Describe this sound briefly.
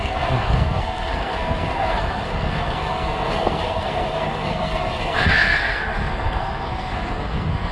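Wind rushing over the microphone of a camera on a moving road bike, with the steady hum of the bike's tyres rolling on the path.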